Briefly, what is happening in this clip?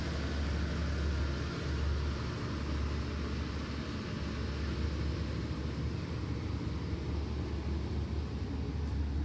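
Passenger train pulling slowly away from the platform, with a steady low running hum from its coaches and machinery that thins a little as the last coach draws away.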